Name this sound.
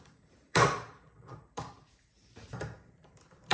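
tin can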